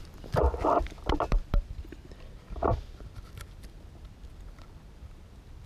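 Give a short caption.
Handling noises at a log being bored with a spiral hand auger.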